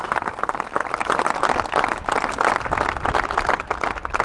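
A small crowd applauding, many hands clapping at once in a dense, irregular patter.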